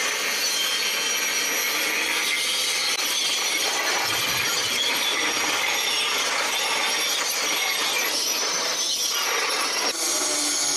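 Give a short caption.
Quick, irregular scraping strokes of a hand tool working the rusty steel of a truck chassis rail.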